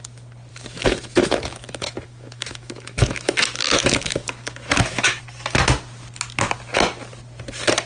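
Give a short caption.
Plastic clamshell VHS cases being handled and opened: a string of irregular sharp clicks and snaps from the plastic shells.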